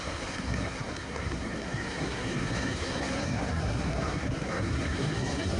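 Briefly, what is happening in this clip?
A train running past: a steady rumble of wheels on the rails with wind buffeting the microphone.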